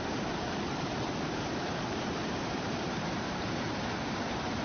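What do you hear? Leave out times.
Loud, steady rush of whitewater pouring over rock at the head of a waterfall.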